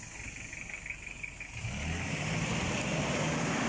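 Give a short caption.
Engine of a Toyota Land Cruiser Prado 4x4 driving through mud.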